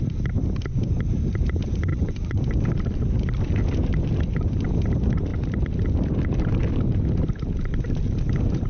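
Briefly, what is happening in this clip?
Wind buffeting the microphone of a camera on a mountain bike riding fast downhill, a heavy steady rumble. Under it the tyres and bike rattle and clatter over a rough dirt trail, with many small knocks.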